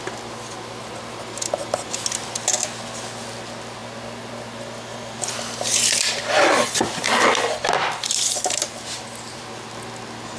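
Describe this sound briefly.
Steel tape measure and pencil being handled on a plywood panel: light scratches and ticks.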